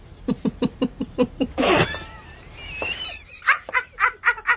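Hysterical laughter: a run of rapid ha-ha-ha bursts, a loud outburst about two seconds in followed by a high wheezing squeal, then another run of quick ha-ha bursts.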